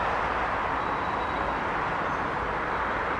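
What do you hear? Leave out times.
Busy street traffic noise: a continuous wash of passing cars' engines and tyres, swelling a little as nearer vehicles go by.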